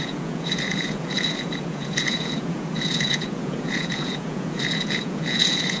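Small planetary gearbox of a Black & Decker cordless screwdriver turned by hand with fresh oil on its gears, giving a faint, short squeak just over once a second.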